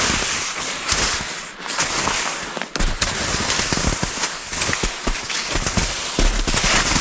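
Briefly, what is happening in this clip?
A person walking over the forest floor: footsteps with a dense, irregular run of sharp snaps and crunches underfoot.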